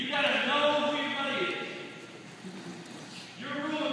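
Raised voices calling out in a gymnasium, twice: a long call starting just after the start and lasting over a second, then another beginning near the end.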